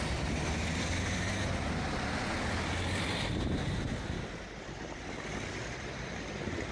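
Street traffic: a motor vehicle's engine running close by, loudest a little before halfway through, then dropping back to a lighter, steady hum of passing cars.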